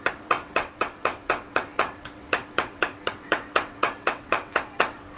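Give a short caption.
Cleaver chopping soaked dried red chillies on a wooden chopping block.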